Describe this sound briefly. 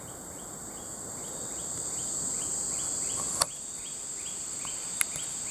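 Insect chorus: a steady high-pitched shrill drone with a pulsing chirp running underneath it, broken by a few scattered sharp clicks.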